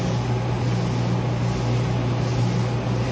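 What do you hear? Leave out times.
A steady low hum of a running machine or appliance, unchanging throughout.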